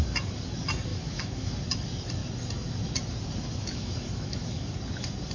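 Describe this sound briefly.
Light, irregular clicks of chopsticks against a ceramic donburi bowl held up to the mouth as rice and beef are scooped in, over a steady low background hum.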